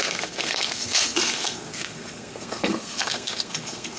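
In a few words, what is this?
paper packet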